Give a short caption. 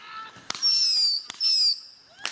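Ground-launched fireworks firing shot after shot, with sharp cracks and pops between high whistles that fall in pitch.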